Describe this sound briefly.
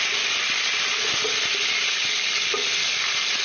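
Sliced onions, garlic and tomato pieces sizzling steadily in hot oil in a pan.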